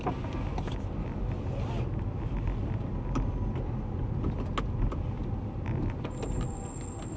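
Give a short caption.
Car interior driving noise picked up by a dashcam: a steady rumble with scattered clicks and knocks.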